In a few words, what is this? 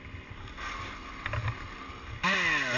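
chainsaw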